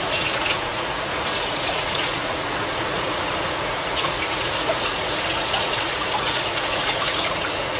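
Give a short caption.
Kitchen faucet running into a stainless steel sink while raw beef tips are rinsed by hand under the stream, with splashing and small knocks.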